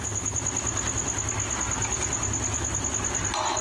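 Large aluminium pot of water at a boil being stirred: a steady low rumble with a constant high-pitched whine. A metal slotted spoon knocks against the pot once near the end.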